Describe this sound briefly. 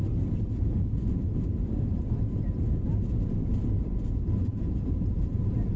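Loud, steady cabin noise of an Airbus A320-family jet airliner on its takeoff run and liftoff: a deep rumble of the engines at takeoff thrust.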